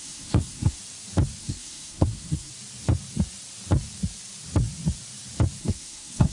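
Heartbeat sound, a steady double thump (lub-dub) repeating a little faster than once a second, about 70 beats a minute.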